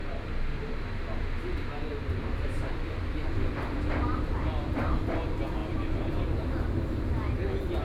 114台灣台北市內湖區 - Neihu Line (Taipei Metro)
from Huzhou Station to Taipei Nangang Exhibition Center Station, Binaural recordings, Sony PCM D50 + Soundman OKM II